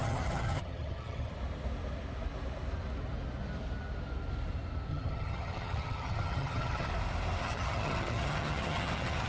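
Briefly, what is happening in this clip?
Diesel engines of articulated lorries pulling semi-trailers, driving slowly past one after another. The low engine sound swells and fades as each truck passes.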